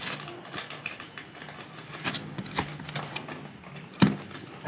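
Scattered light clicks and taps of a small circuit board and its parts being handled, with one sharper knock about four seconds in, over a faint low hum.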